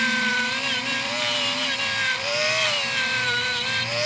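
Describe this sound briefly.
Handheld rotary tool with a small bit running against a steel monkey wrench to remove rust. The motor's high whine wavers up and down in pitch throughout, with a rough scraping on top.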